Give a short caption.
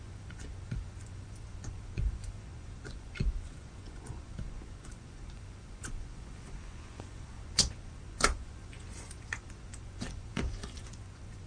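Clear slime mixed with crushed eyeshadow being kneaded and stretched by hand, giving quiet, irregular sticky clicks and squishes.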